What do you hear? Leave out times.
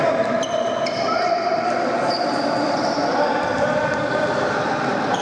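Indoor futsal play in a large, echoing sports hall: players' voices calling out over one another, with the ball being kicked and bouncing on the court floor.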